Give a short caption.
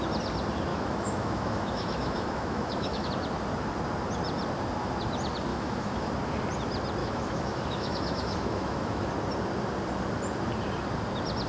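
Outdoor dawn ambience.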